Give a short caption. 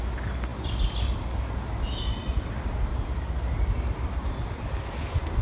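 Woodland birdsong.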